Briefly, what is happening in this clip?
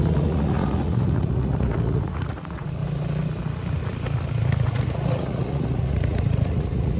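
Motorcycle engines running as a group of motorcycles rides slowly together, the rider's own sport bike close to the microphone.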